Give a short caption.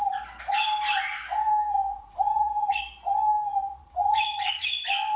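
Male diamond dove's courtship display cooing.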